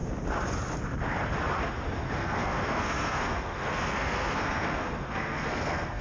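Wind rushing over the camera microphone during a fast run down a groomed ski trail. Edges scrape across packed snow, and the hiss swells with each carved turn, four times.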